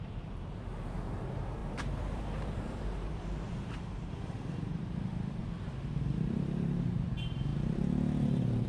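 Motor vehicle engine idling steadily. About six seconds in it swells louder and fuller, then eases off again near the nine-second mark, and a sharp click comes about two seconds in.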